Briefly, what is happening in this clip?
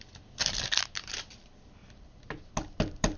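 Trading cards and their plastic packaging being handled on a table.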